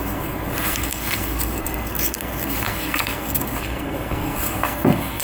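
Sheets of paper being handled on a desk: scattered light rustles and small ticks as a written page is moved aside and a blank sheet laid down.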